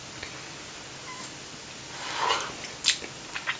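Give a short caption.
A man puffing on a cigar and tasting the smoke.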